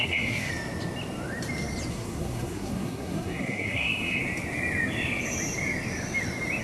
koeln, beginning thunderstorm
recorded june 22nd, 2008, around 10 p. m.
project: "hasenbrot - a private sound diary"
Cologne, Germany